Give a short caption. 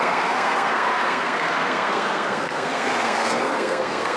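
Road traffic going past.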